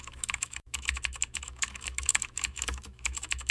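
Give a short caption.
Computer keyboard typing: a rapid, continuous run of key clicks, with a steady low hum underneath.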